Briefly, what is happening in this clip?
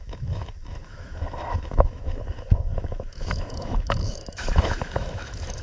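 Water slapping and sloshing against a plastic fishing kayak's hull, with wind rumbling on the microphone and frequent clicks and knocks from the rod and spinning reel being worked while playing a hooked fish.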